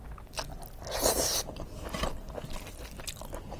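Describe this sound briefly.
Close-miked chewing of a handful of rice and greens eaten by hand.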